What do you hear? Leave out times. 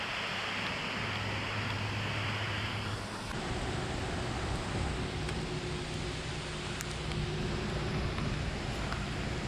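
Steady rain, a dense hiss, with a low steady hum underneath.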